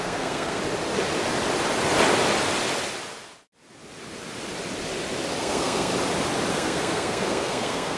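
Steady rushing noise, like background hiss, that swells slightly, fades out to silence about three and a half seconds in, then fades back in.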